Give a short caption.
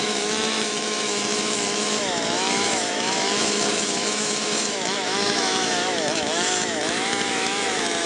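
Stihl two-stroke chainsaw carving into a log, its engine note rising and falling over and over as the throttle is worked.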